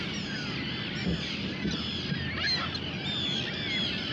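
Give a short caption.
A dense, continuous chorus of many birds calling, their short overlapping calls running on without a break, over a low steady hum. A few sharp clicks stand out early on.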